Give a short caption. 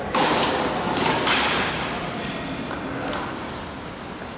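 Tennis ball struck by rackets in a baseline rally.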